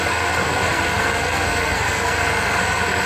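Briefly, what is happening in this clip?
An engine running steadily at an even speed.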